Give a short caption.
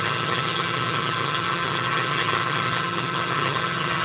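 Aquarium pump humming steadily, with a low mains-type drone, a few fixed higher tones and a light hiss over it.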